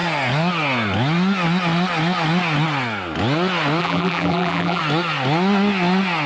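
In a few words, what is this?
chainsaw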